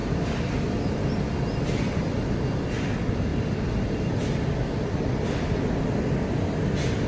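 Slow footsteps going down steel grating stairs, about one step every second, over a steady low rumble.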